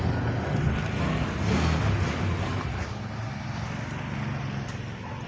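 A motor vehicle's engine drone passing nearby, loudest at first and fading away over a few seconds, with a single sharp click just before the end.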